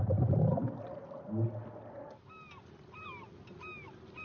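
Gray whale sounds underwater: a low, rumbling moan, then a short low grunt about one and a half seconds in. After about halfway, a bird calls over and over with short, bending chirps about twice a second, over a faint steady hum.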